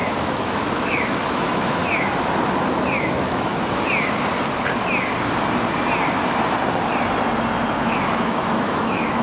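Street traffic noise, a steady wash of passing cars, with a short high falling chirp repeating evenly a little more than once a second.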